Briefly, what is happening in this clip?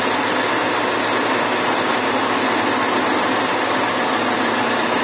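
Turn Pro geared-head drill press running steadily, its motor and gear head turning with the power feed engaged.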